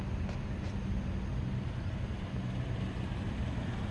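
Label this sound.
vehicle engine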